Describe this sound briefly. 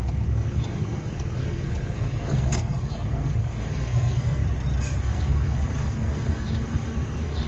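Steady low rumble of a car driving, heard from inside the cabin, with a few light clicks and knocks.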